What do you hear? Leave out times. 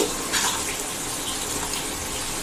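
Crab and potato curry sizzling steadily in a frying pan as it is sautéed and stirred with a spatula.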